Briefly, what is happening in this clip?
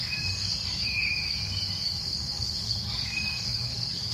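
Steady, continuous insect chorus with short bird chirps now and then, over a low steady rumble.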